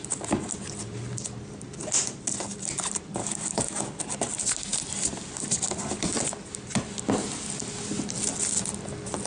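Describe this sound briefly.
Scissors cutting and tearing through the plastic shrink wrap on a boxed router, with the film crinkling as it is pulled away.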